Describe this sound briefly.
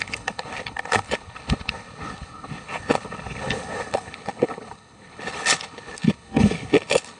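Hard, sharp knocks of a hand tool striking a large log, about ten of them at uneven intervals, with footsteps and rustling in dry forest litter between them.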